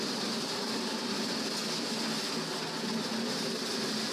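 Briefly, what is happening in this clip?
Electric motor-driven corn sheller running.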